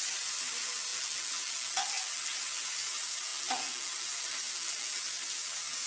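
Chopped okra and tomatoes sizzling in oil on a hot flat tawa: a steady frying hiss, with two brief clicks of the spatula stirring them, about two and three and a half seconds in.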